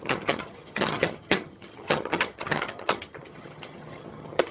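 Irregular sharp knocks and clatter, several a second, as a freshly landed bigeye tuna is handled on a fibreglass boat deck, with one louder knock near the end.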